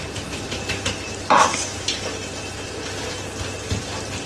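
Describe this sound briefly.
Metal spoon scraping a thick chocolate mixture out of a stainless-steel mixing bowl.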